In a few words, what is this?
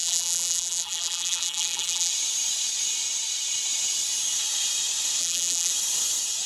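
crowd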